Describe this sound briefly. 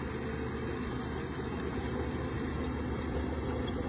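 Shantui crawler bulldozer's diesel engine running steadily under load while pushing sand.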